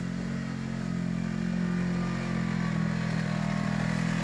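Side-by-side UTV engine running at low, fairly steady revs as the machine crawls up a steep slope over leaves and rocks.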